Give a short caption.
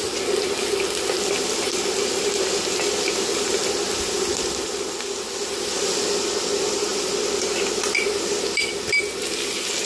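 Butter sizzling in an enamelled cast-iron Dutch oven.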